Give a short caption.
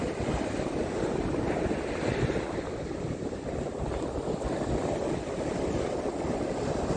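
North Sea surf breaking and washing up a sandy beach, an even rushing noise that rises and falls with the waves, mixed with wind buffeting the microphone.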